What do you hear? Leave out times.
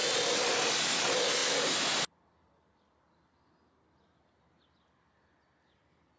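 High-pressure washer jet spraying water onto a foam-covered motorcycle.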